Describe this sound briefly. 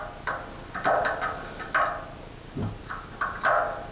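Sharp metallic clicks and taps, about seven of them with a brief ringing after each, as the aluminium radiator's Mayevsky air-bleed valve is worked open to let air out of the heating system; a steady hiss underlies them.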